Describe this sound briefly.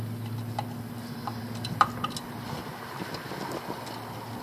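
Steady low hum of a running air-conditioning condensing unit, with light clicks of a screwdriver and wires being handled in its control box.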